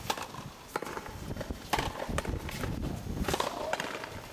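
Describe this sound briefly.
Frontenis rally.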